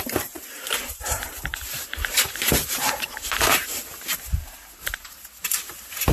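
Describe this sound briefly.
A person squeezing and crawling through a tight rock crevice: clothing and boots scraping and knocking against the stone in an irregular run, with breaths and grunts of effort.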